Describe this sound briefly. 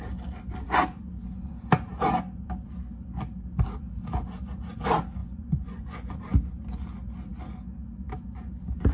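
Kitchen knife cutting soft roasted poblano chiles into strips on a plastic cutting board: a run of irregular knife strokes and taps on the board, mixed with scraping rubs of the blade.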